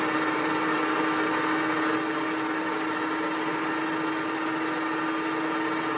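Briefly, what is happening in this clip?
Suzuki Hayabusa motorcycle engine held at high revs at high speed, a steady engine note under heavy wind rush.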